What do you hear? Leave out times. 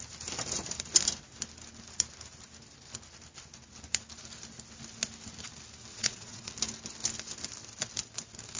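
Small fire of dry leaves, twigs and thin split red oak crackling in a hobo stove, with sharp irregular pops throughout.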